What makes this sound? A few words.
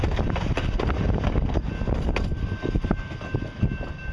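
steam train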